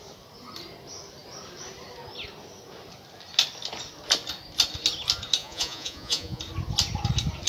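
Bicycle being handled and its newly fitted brakes worked: a run of sharp, irregular clicks and rattles starting about three and a half seconds in, with a low rumble toward the end.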